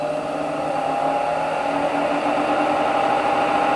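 Membrane Solutions home air purifier: a short high beep as its front button is pressed, then its fan spins up to a higher speed, the whir growing louder over a couple of seconds with a steady whine on top.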